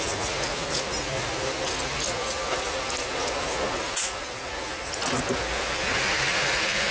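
Gas torch hissing steadily as its flame heats a magnetic coil housing, with a sharp click about four seconds in and a couple of knocks a second later; the hiss grows louder near the end.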